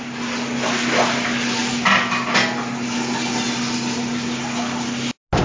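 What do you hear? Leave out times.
A steady low hum over hiss, with a couple of light clicks from handling. After a brief break, the noisy hubbub of a busy airport baggage hall, with distant voices.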